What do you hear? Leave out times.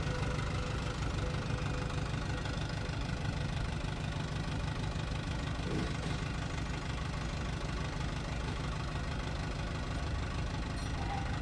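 Dump truck's engine running hard to drive the hydraulic hoist as the tipper body lifts.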